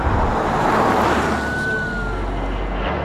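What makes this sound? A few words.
road traffic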